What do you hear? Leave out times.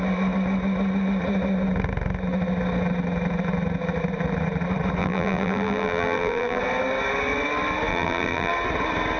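Formula 1000 race car's 1000cc motorcycle engine heard onboard. It revs high under acceleration.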